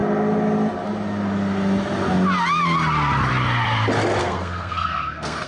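BMW E46 3 Series race car's engine running hard, its pitch dropping about a second in and then falling steadily as the car slows into a corner. From about halfway, tyres squeal with a wavering tone as the car slides sideways through the bend.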